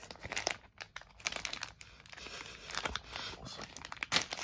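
Thin plastic wrapper being peeled and torn open by hand: an irregular run of crinkles and crackles, with one sharper crackle near the end.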